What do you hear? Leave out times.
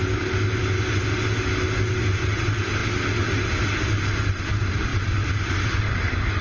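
Motorcycle at cruising speed heard from its on-board camera: a steady engine hum under constant wind and road noise.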